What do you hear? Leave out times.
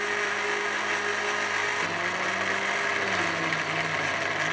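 Electric blender motor running at full speed, pureeing chopped raw fruit and vegetables into juice.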